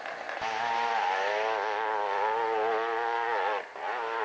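Motorcycle engine running hard under load as it climbs a steep hill, its pitch wavering up and down. It comes in about half a second in and breaks off briefly near the end before picking up again.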